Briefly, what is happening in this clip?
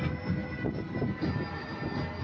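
Parade marching band playing: steady drumbeats under held, ringing tones.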